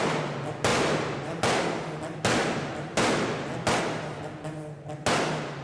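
Honda Civic estate's exhaust cracking with a regular run of sharp bangs, about one every three-quarters of a second, over the steady running of the engine. Each bang echoes and dies away before the next.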